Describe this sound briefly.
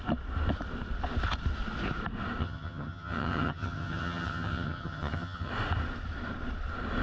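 Seawater splashing and rushing against a mouth-mounted action camera as a surfer paddles and rides through small breaking surf, with wind noise on the microphone and a thin steady high tone underneath.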